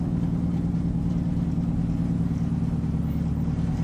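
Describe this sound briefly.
1993 Honda Civic Si's engine and exhaust droning loudly at a steady cruise, with no revving up or down, heard from inside the car's stripped, gutted cabin.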